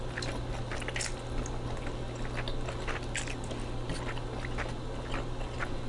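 Close-miked eating of thick, spicy instant noodles: chewing and slurping, with many short, wet mouth clicks over a low steady hum.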